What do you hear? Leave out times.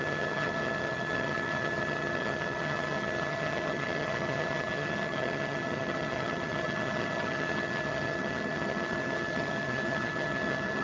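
Helicopter in flight, heard from inside the cabin: a constant rushing noise with a steady whine held at one pitch throughout.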